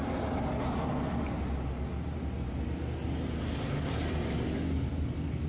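Steady low background rumble with a faint hum and no distinct events.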